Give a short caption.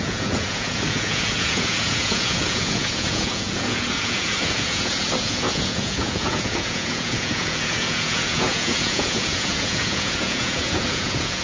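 A long train of multi-axle trailers loaded with steel rails rolling past close by: the steady noise of many tyres on gravel, with a few light knocks from the trailers and load.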